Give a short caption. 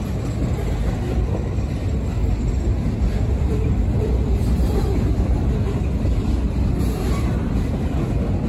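Loaded freight cars carrying logs and lumber rolling past close by: a steady, loud rumble of steel wheels on rail with the clickety-clack of the wheels.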